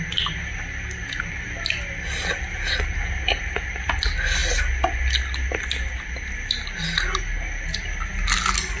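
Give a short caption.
Close-miked chewing of cooked wood larvae and rice, eaten by hand, with scattered sharp crunches and mouth clicks.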